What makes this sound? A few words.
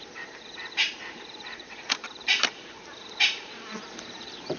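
leopard cub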